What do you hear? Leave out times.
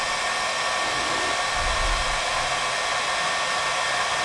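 Electric heat gun blowing steadily at a heat-shrink crimp terminal, shrinking its sleeve: a steady airy hiss with a faint high whine.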